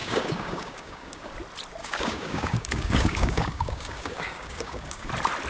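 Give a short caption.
Kayak paddle dipping and splashing in the water in irregular strokes, with water washing against the hull.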